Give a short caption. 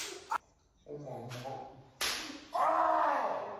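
Open-handed slaps to the face.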